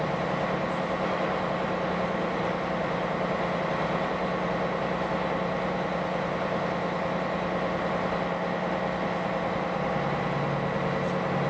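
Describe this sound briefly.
A ship's diesel engine runs with a steady drone and holds a fixed pitch throughout.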